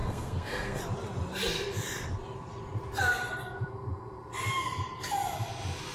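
A frightened young man's panting gasps and breaths, several in a row, some breaking into short whimpering cries.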